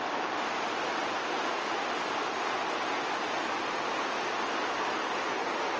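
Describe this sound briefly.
River in flood, a steady rush of muddy floodwater pouring in rapids over a submerged road.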